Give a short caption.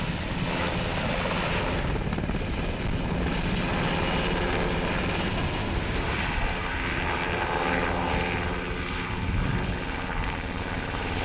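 HH-60 Pave Hawk helicopter running close by: steady, loud rotor and turbine noise.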